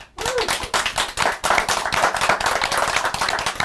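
A small audience clapping with dense, irregular claps that start about half a second in and keep going as the guests walk on.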